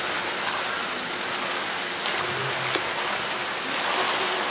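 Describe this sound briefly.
Water running steadily over concrete rock-work steps, with a thin, steady, high-pitched insect drone above it.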